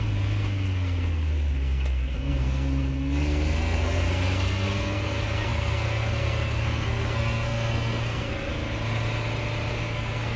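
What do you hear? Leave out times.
Engine of an off-road vehicle heard from inside its cabin while driving on a dirt track, with steady tyre and road noise.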